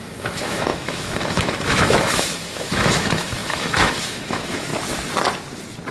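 Rustling and scuffing of tent fabric and mesh as people move at the tent's doorway, with a few sharp crackles and snaps, the loudest about four seconds in.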